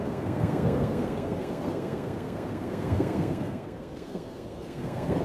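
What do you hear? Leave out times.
Wind noise on the microphone mixed with waves washing against the wharf.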